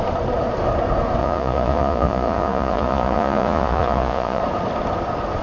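Mountain bike rolling along an asphalt road, heard through a handlebar-mounted camera: a steady hum from the moving bike over a low rumble of road vibration and wind.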